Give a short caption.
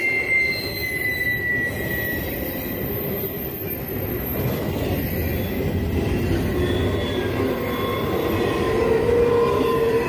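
Double-stack intermodal freight train rolling past, its well cars rumbling and rattling steadily over the rails.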